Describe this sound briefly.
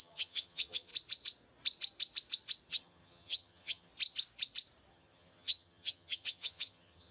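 Female brown-throated sunbird (kolibri kelapa) singing busily.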